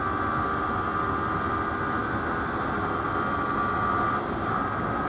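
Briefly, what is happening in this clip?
Yamaha sport motorcycle cruising at about 90 km/h: a steady high engine note under constant wind rush.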